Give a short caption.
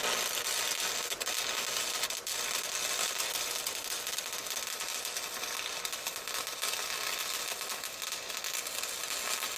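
Stick (arc) welder crackling and sizzling as beads are run on steel plate.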